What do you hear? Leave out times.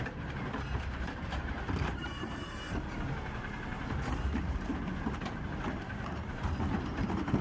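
Automated side-loader garbage truck's engine revving hard to work its hydraulic lifting arm, a steady loud mechanical noise. Sharp knocks of the arm and carts come now and then.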